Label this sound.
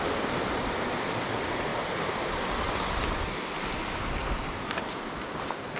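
river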